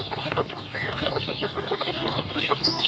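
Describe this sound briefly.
A flock of chickens and ducklings feeding: dense, rapid pecking clicks on plastic feeders, with clucking throughout.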